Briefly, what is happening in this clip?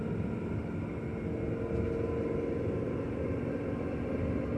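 Ford F450 truck engine and road noise heard inside the cab while driving, the engine pulling under load as revs climb with the truck accelerating.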